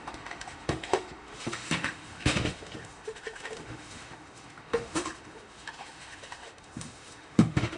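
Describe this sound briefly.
Kitchen tap running into a stainless steel sink while plastic sippy cups and bottles are washed and rinsed, with irregular knocks and clatter as they hit each other and the sink.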